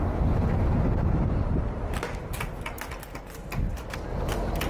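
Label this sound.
airsoft gun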